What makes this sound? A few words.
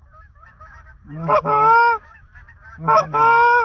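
goose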